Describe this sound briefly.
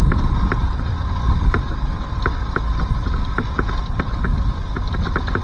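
Motorcycle riding over a rough, loose-gravel track: low wind rumble on the microphone with many sharp, irregular clicks and knocks as the bike jolts over the stones.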